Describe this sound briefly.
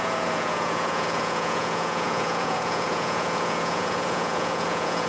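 A boat's engine running at a steady drone.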